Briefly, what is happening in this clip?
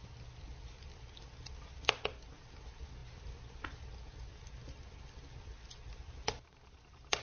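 Wood fire burning in a fireplace, crackling, with a few sharp pops from the logs over a low steady rumble.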